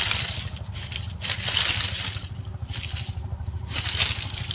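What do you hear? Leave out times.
Dry leaf litter rustling in several short bursts as wild junglefowl scratch and peck at the forest floor, over a steady low rumble.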